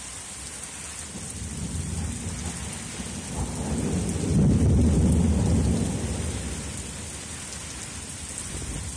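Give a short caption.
Steady rain with thunder rumbling over it.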